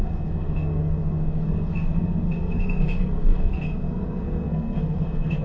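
Heuliez Access'Bus GX 127 city bus's diesel engine idling steadily with a low hum, with a few short high squeaks and a brief knock about three and a half seconds in.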